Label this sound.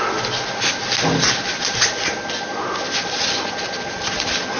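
packaging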